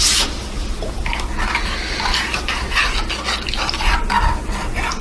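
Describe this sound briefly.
Gloved hands rubbing and handling small items on a workbench.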